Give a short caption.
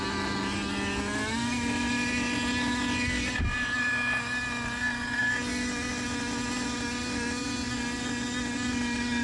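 Small two-stroke nitro glow engine of a 1/10-scale XRAY RC car idling steadily on the bench.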